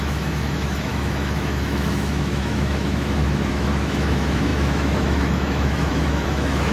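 Engine of heavy unloading machinery running steadily, a low hum under a constant rushing noise.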